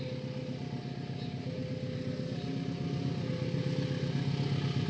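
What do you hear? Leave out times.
Diesel-electric locomotive hauling a passenger train away from the station.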